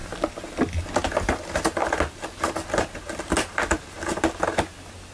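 Cat scratching a sloped corrugated-cardboard scratcher with its front claws: a run of quick, irregular scratching strokes that stop near the end.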